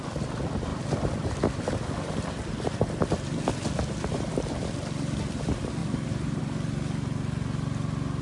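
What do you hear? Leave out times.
Long-tail boat engine running steadily under way, with water rushing past the hull and wind on the microphone.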